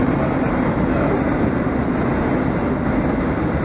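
Loud, steady background rumble and hiss with no clear tone or rhythm.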